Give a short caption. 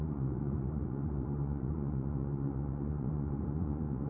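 Steady cabin noise of a Boeing 737-9 MAX climbing: its CFM LEAP-1B turbofans at climb power and air rushing past the fuselage, with a faint steady hum in the mix.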